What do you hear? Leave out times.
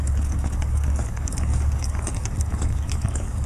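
Hoofbeats of a horse loping and trotting on a soft dirt arena, a steady stream of muffled footfalls, over a constant low rumble.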